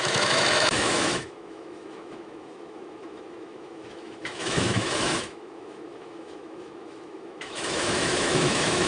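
Sewing machine stitching a blouse side seam with long stitches. It runs in three bursts, briefly at the start, again about four and a half seconds in, then for about two and a half seconds near the end, stopping in between.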